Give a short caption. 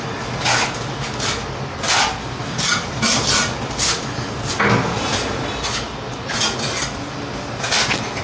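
A trowel scraping and dabbing mortar into the joint under a marble countertop: irregular short scrapes and taps on stone.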